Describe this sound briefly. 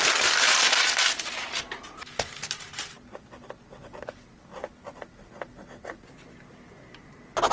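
Three long bursts of harsh scratching and rustling on the paper of a spiral notebook, the sound of frustrated work on a page that ends up scribbled out.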